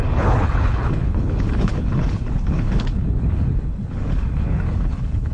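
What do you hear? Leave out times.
Downhill mountain bike descending a rough dirt track over roots and rocks: wind buffets the microphone while the tyres rumble and the bike clatters with frequent sharp knocks and rattles.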